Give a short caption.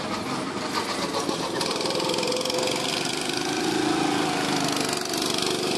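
Small go-kart engines running continuously as several karts lap the track. Their pitch rises and falls as the karts speed up, slow down and pass by.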